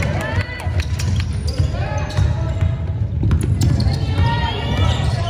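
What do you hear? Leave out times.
A basketball game in a gym: a ball bouncing on the hardwood court under many voices of players and spectators calling out, echoing in the large hall.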